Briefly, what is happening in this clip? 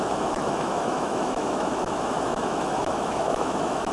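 Sea surf breaking on a rocky shore: a steady wash of noise.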